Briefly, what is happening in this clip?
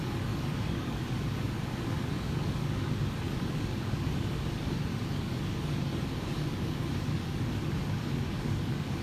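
Automatic car wash heard from inside the car.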